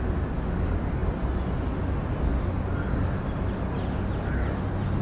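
Steady low rumble of outdoor background noise, with a few faint high chirps.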